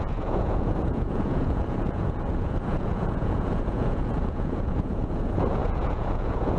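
Steady wind buffeting the helmet camera's built-in microphone at highway speed on a Suzuki DR650 single-cylinder motorcycle, with the bike's engine and road noise underneath.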